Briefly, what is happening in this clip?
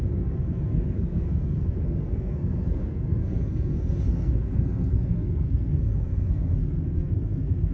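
Steady low rumble of a car driving on city streets: road and engine noise heard from inside the cabin.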